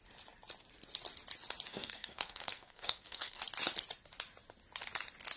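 Foil blind-box wrapper being crinkled and handled in the hands, an irregular run of sharp crackles as the packet is checked and opened.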